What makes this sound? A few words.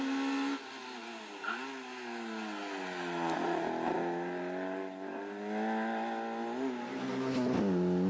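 car engine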